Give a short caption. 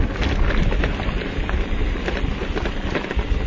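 A loaded bikepacking bike riding over a bumpy dirt singletrack, heard close from the handlebars: tyre rumble and wind noise with knocks and rattles from the bike and its bags over the bumps.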